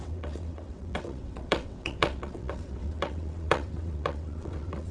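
Scattered light clicks and taps, about seven, from hands handling a plastic snowboard binding and its ankle-strap hardware.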